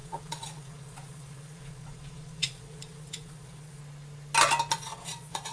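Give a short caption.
Kitchen tongs clicking and tapping against a stainless steel bowl and a ceramic-looking plate as vegetable sticks are picked up and laid down, in scattered light clicks.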